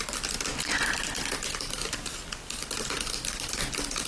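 Typing on a laptop keyboard with long fingernails, a quick, irregular run of light clicks.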